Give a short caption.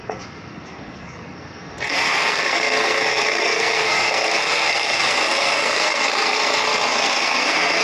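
A few knocks and clicks.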